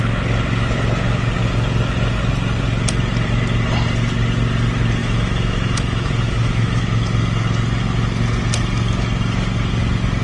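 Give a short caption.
G scale model train rolling past on its track: a steady mechanical hum from the locomotive and the wheels, with scattered sharp clicks, growing slightly quieter as the locomotive moves away.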